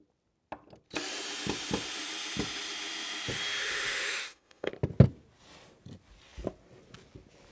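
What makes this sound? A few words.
drill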